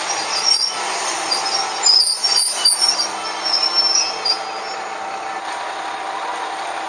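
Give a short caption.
Hitachinaka Seaside Railway diesel railcar train, led by a Kiha 37100 railcar, rolling slowly into the station with its engines running.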